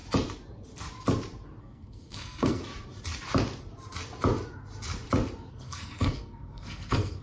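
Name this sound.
knife cutting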